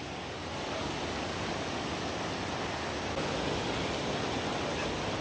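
Rushing river water: a steady, even hiss that gets a little louder about half a second in.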